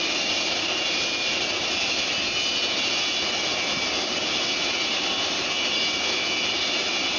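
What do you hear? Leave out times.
Antonov An-225 Mriya's six turbofan engines running at idle with the aircraft standing still: a steady, loud rushing noise with a high whine held at one pitch.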